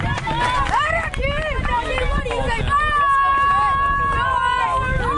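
Spectators shouting and cheering, several voices overlapping in rising and falling yells, as a runner advances on a base hit. Near the middle one voice takes up a long, held yell that carries on to the end.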